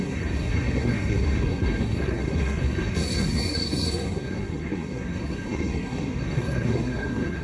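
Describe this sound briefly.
Freight train of covered hopper cars rolling past: a steady rumble and rattle of wheels on rail.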